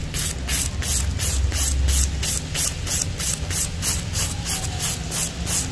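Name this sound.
nail file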